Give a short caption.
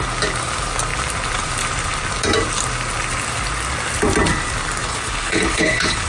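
Churro dough frying in hot oil with a steady sizzle.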